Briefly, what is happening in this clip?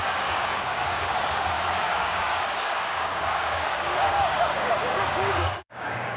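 Large stadium crowd cheering steadily after a game-winning field goal.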